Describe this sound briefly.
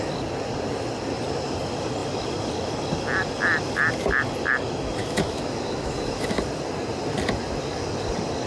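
Night ambience of pulsed chirping trills from night creatures, with a knife making a few sharp taps against a wooden cutting board as chillies are sliced.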